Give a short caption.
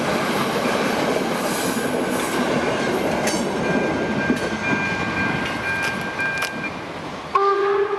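Steam locomotive whistle blowing long steady blasts.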